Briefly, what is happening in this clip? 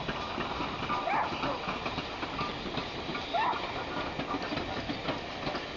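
Steam-hauled passenger train passing: GWR Manor-class locomotive 7827 and its coaches, wheels rumbling with a steady rapid clatter over the rail joints.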